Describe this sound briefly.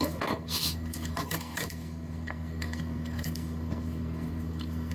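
Hands handling hookup wire and a copper-foil-shielded pickguard: scattered light clicks and rustles.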